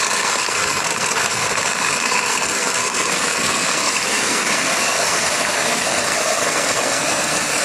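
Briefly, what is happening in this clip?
Homemade mini tractor's engine running steadily as the tractor is driven across grass.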